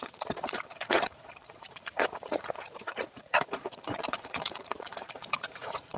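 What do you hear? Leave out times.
Close-up eating sounds: chewing and lip smacking on mouthfuls of curry and rice eaten by hand, an irregular run of wet clicks and smacks.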